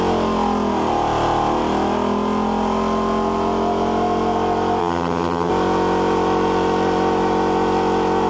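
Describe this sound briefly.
Car engine held at high revs in a tyre-smoking burnout.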